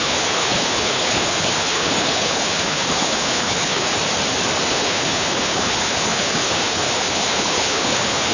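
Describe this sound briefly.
Small waterfalls cascading over moss-covered rock steps, a steady loud rush of falling water.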